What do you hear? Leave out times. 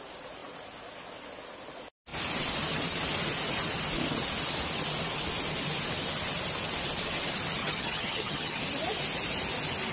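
Waterfall rushing steadily.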